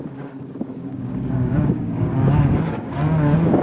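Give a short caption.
Rally car's engine revving as it drives through a dirt stage.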